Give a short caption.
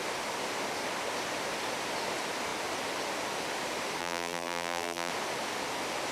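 River rapids rushing steadily over rocks, an even roar of white water.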